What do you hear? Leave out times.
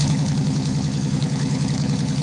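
Chevrolet Caprice's LT1 5.7-litre V8 being cold-started. The starter cranks briefly.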